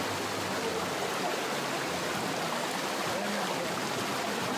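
Muddy stream rushing steadily over and around rocks.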